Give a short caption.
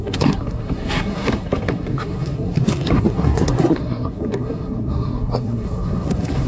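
Irregular knocks and taps on a plastic kayak hull and deck as a gaffed fish is brought aboard and thrashes in the cockpit, with the gaff pole clattering, over a steady low rumble of wind and water.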